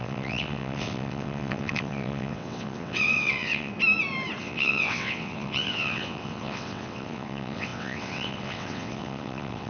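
Birds calling: short rising chirps, then a run of four or five louder, harsh calls with a falling pitch from about three to six seconds in. Two sharp clicks come shortly before the harsh calls.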